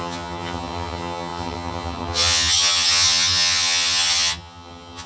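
A ratchet with a long extension turning a bolt on the intake manifold runner control stepper motor. After a few light clicks, a spell of rapid, hissing ratcheting begins about two seconds in and cuts off sharply near the end.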